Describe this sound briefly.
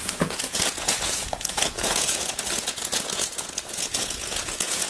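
Packing paper crinkling and rustling with many small crackles as hands unwrap a paper-wrapped part. There is a brief lull just after it starts.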